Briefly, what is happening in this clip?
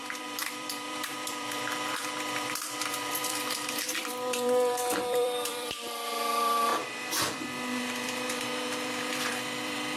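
Hydraulic press's pump motor running with a steady hum.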